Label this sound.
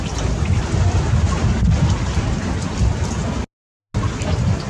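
hiss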